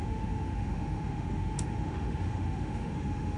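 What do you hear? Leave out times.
Cabin noise inside an Airbus A320-family airliner on approach: a steady low rumble of the engines and airflow, with a whine above it that slowly falls in pitch.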